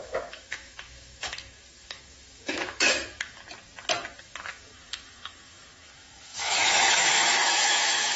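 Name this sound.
tempering sizzle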